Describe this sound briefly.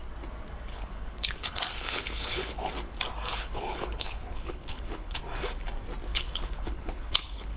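Close-miked crunching bites and chewing of a deep-fried, breadcrumb-coated bun's crispy crust.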